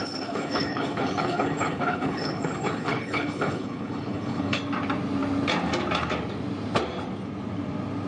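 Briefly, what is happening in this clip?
Komatsu PC210LC-8 crawler excavator running its diesel engine while travelling on its steel tracks, the track links clanking and clicking rapidly.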